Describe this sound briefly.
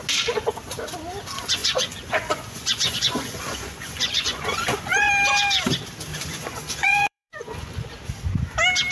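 A domestic cat meowing several times, each meow a drawn-out call that rises and falls in pitch.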